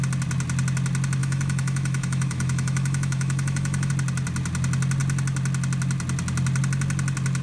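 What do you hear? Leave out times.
Mitsubishi Lancer Evolution IX's turbocharged MIVEC four-cylinder engine idling with a loud noise from the cylinder head on the driver-side intake side. The noise used to come in around 4000 rpm and is now present at idle, and the owner suspects a lifter.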